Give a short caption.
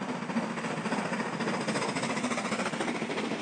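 Steam locomotive chuffing rapidly, its exhaust beats growing steadily louder as it approaches and passes close by.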